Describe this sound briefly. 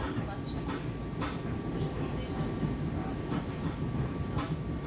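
Inside a moving Long Island Rail Road electric commuter train: the steady rumble of the car's wheels on the rails, with irregular clicks from the track and a thin steady whine throughout.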